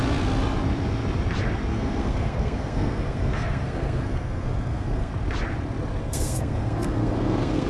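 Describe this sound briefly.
Dual-sport motorcycle riding: a Yamaha TW200's single-cylinder engine running steadily, mixed with a heavy low rumble of wind and road noise.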